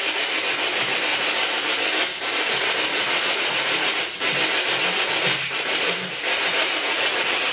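Spirit box sweeping through radio stations: a loud, steady hiss of static with a few brief breaks.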